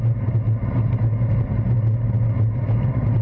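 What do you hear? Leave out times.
Bicycle riding on a wet road, picked up by a handlebar-mounted GoPro Hero 2 in its housing: a loud, steady, muffled low rumble of the ride with no distinct events.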